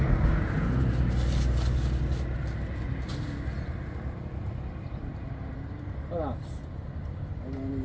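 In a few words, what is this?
engine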